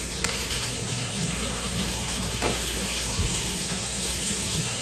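Kitchen faucet running steadily into the sink as a stenciled, etched piece is rinsed under it, with a couple of faint knocks.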